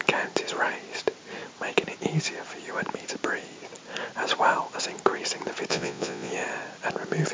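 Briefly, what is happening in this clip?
A man reading aloud in a whisper, with crisp, breathy consonants.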